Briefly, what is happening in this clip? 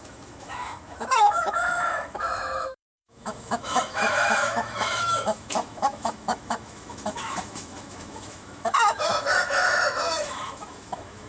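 Turki-breed rooster crowing.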